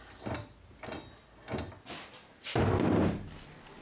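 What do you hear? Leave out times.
Irregular metal clinks, knocks and scrapes of hand work on a vehicle drivetrain, with a steel roller drive chain rattling as it is handled and fitted.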